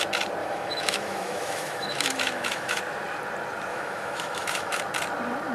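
Camera shutters clicking in short bursts of several frames, a few times, over a steady low background hum.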